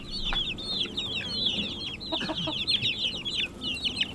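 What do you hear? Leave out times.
Chickens clucking.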